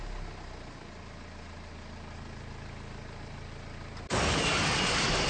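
Mini toy tractor's small engine running steadily. About four seconds in it is cut across by a loud crashing noise as the sand-laden trailer overturns.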